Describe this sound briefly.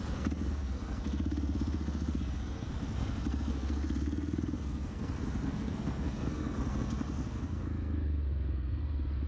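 Motorcycle engine running while riding through city traffic, heard from on the bike, with a loud, steady low rumble of engine and road noise.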